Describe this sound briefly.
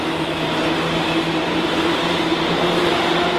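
Seibu Railway electric train approaching and passing.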